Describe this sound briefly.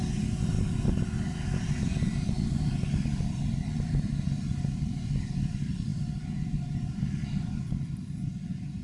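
Il-76TD-90VD freighter's four PS-90A-76 turbofans running as the aircraft rolls past on the ground: a loud low rumble.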